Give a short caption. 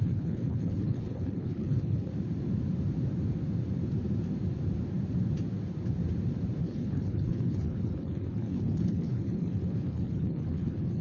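Steady low rumble of an airliner's engines and rushing air, heard inside the cabin.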